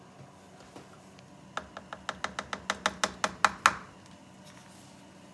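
A plastic measuring cup tapped against the pan to knock a half cup of sour cream loose: a quick run of about a dozen knocks over two seconds, growing louder.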